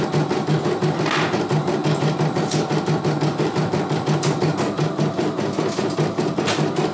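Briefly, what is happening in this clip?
CNY E900 computerized embroidery machine stitching a design, its needle running in a fast, even rhythm, with a sharp click now and then.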